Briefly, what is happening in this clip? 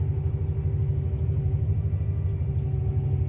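John Deere tractor engine running steadily while pulling a planter, a low pulsing drone heard from inside the cab.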